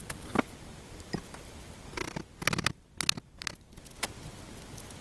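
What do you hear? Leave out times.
A drill press with a counterbore bit runs steadily.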